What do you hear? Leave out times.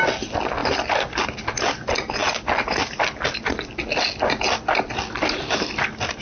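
Close-miked chewing and crunching of mouthfuls of bibimbap and kimchi.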